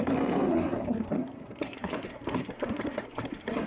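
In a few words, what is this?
motorcycle engine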